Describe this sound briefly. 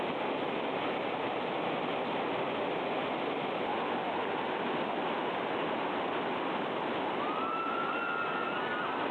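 White-water river rapids rushing steadily and loudly over rocks.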